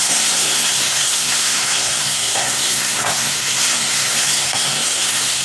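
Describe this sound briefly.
Chowmein noodles sizzling in a hot nonstick wok while a spatula tosses and stirs them, with irregular clicks and scrapes of the spatula against the pan over a steady frying hiss.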